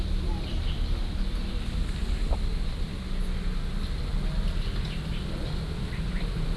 碧雲寺竹林生態池, Hsiao Liouciou Island - In bamboo
In bamboo, Birds singing
Liouciou Township, Pingtung County, Taiwan, 1 November 2014, 14:54